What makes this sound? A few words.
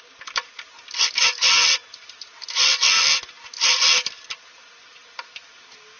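fabric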